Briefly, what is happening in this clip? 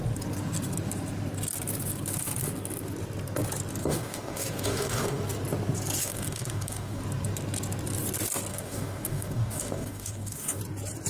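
Thin bamboo strips clicking and scraping against each other and the wooden tabletop as they are woven by hand.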